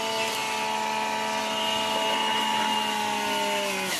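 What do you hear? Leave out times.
Electric juicer motor starting and running with a steady whine.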